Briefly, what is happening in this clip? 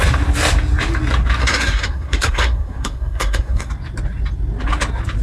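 Stiff copper house wires being handled and twisted together at an electrical box.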